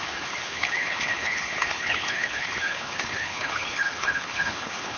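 Steady patter of rain on the forest floor, with a high, thin, wavering animal call that runs on for about four and a half seconds before stopping. A few light clicks are heard along the way.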